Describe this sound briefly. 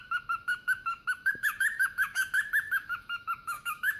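Cockatiel chirping in long runs of quick, evenly repeated notes at a slightly wavering pitch.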